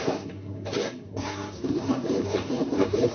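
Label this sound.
spoon on strainer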